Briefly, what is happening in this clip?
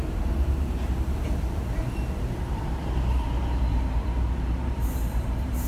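Philippine National Railways diesel train running close by: a loud, steady deep engine rumble.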